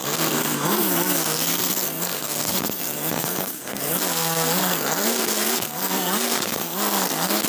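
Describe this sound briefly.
Husqvarna 542RBS backpack brush cutter's 42cc two-stroke engine running with its nylon trimmer line cutting short grass. The engine's pitch keeps rising and falling as it works.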